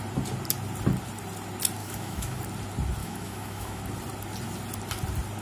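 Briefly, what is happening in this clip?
People eating biryani with their hands: scattered soft clicks and taps of fingers mixing rice and meat on plates, with chewing. A steady low hum runs underneath.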